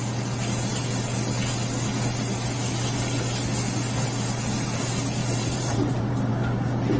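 Bathroom sink faucet running, water splashing over hands and into the basin as they are rinsed after soaping. The flow is shut off at the faucet handle about five and a half seconds in.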